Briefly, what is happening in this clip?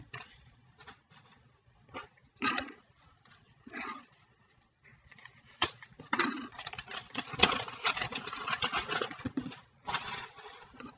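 Card packs and plastic sleeves being handled and opened: irregular crinkling and rustling of wrappers, with scattered light taps and clicks.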